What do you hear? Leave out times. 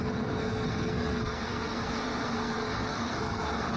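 Airbus A320neo's jet engines running at low power as the airliner taxis and turns on the runway: a steady rush of air with a held whine.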